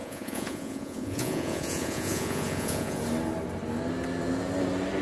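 A motor vehicle's engine pulling away and accelerating: its pitch rises sharply about a second in, then holds while the sound grows louder toward the end.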